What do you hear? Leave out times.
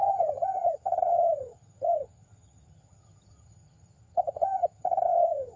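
Spotted dove cooing in repeated bouts, each a run of short coos that drop in pitch.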